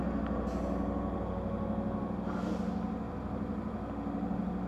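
Steady low hum of an idling diesel train engine, with two short hisses of air about a second and two and a half seconds in.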